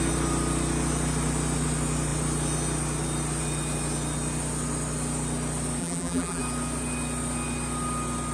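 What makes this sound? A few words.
sawmill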